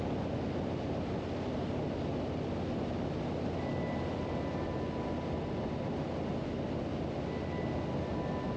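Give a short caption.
Harley-Davidson motorcycle running steadily at road speed, its engine and exhaust under a heavy rush of wind on the microphone.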